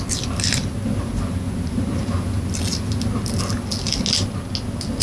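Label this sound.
candy wrapper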